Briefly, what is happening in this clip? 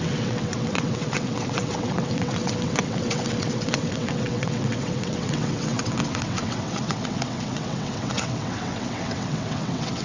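Pet squirrel eating butterhead lettuce: faint, irregular crisp clicks and crunches as it bites and tears the leaves.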